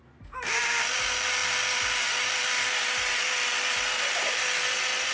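Personal single-serve blender, its cup pressed down onto the motor base, blending a smoothie. The motor starts about half a second in and runs loud and steady at one constant pitch, then stops at the end.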